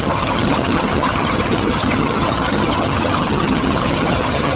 göhren, strandpromenade: wasserbecken - the city, the country & me: water basin, trick fountains
drain of a water basin
the city, the country & me: october 2, 2010